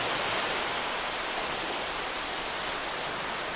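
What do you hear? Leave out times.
Ocean surf washing on a shore.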